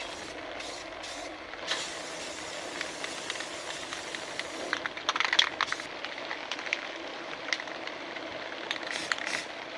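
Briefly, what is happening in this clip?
Aerosol spray paint can hissing in many short bursts.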